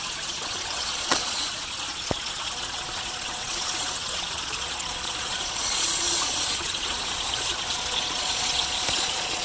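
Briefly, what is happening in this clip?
Shallow creek water running and trickling over a rock shelf, with a faint steady whine that comes and goes and a few sharp clicks.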